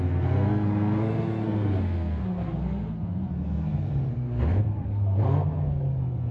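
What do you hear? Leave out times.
Several demolition derby compact cars' engines revving up and down as they ram and push each other, with a few sharp metal crashes of cars hitting.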